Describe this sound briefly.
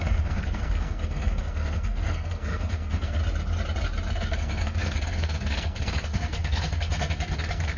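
Custom classic cars on big wheels rolling slowly by with their engines running, under a heavy low rumble and indistinct voices.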